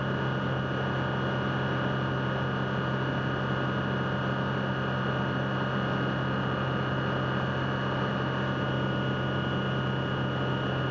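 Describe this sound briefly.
The Rotax 912 flat-four engine and propeller of a BushCaddy R-80 ultralight floatplane droning steadily in cruise flight, heard inside the cockpit, with several steady tones over the noise of the engine and the wind.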